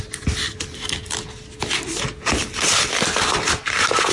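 Crinkling and rustling of a clear plastic binder envelope and paper banknotes being handled as cash is slid inside, growing busier and louder with sharp crackles in the second half.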